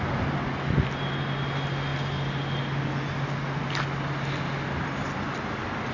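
Outdoor background noise with a steady low engine hum, which stops about a second before the end.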